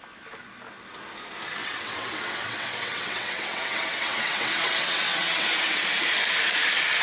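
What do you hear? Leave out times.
Model diesel locomotive pulling two ore cars along the track.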